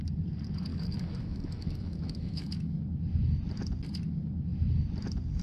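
Steady low rumble of wind and water on the microphone, with scattered light clicks and ticks from a fishing reel being worked while a fish pulls on the line.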